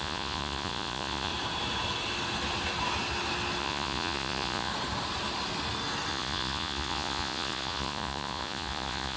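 Honda Wave 125 underbone motorcycle riding at steady speed: its single-cylinder four-stroke engine runs evenly under a constant rush of wind and road noise.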